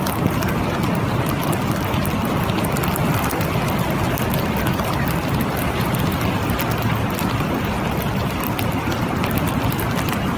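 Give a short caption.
Shallow river rushing steadily over its rocky bed, with rain falling close by as scattered sharp ticks.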